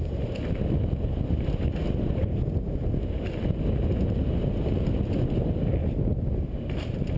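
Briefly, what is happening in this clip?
Wind buffeting a helmet-mounted camera microphone over the rumble of a downhill mountain bike's tyres on dirt and gravel, with scattered small knocks and rattles.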